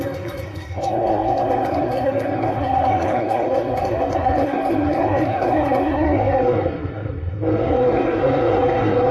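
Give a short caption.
Freight locomotive air horns.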